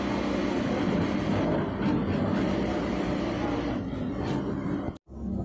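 Steady machine hum and rumble of a garment workroom, with indistinct voices in the background; the sound drops out briefly near the end.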